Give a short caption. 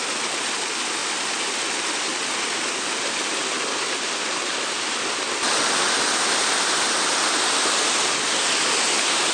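A small waterfall on a mountain stream, white water pouring over rock in a steady rush.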